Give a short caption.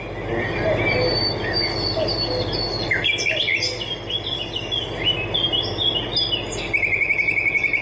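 Birds chirping and singing, several calls overlapping.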